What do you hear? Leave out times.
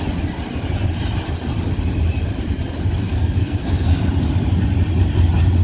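Double-stack intermodal well cars rolling past on the rails, a steady loud rumble of steel wheels and cars.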